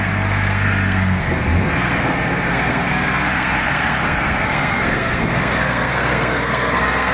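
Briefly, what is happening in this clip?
A loaded logging truck's diesel engine running steadily.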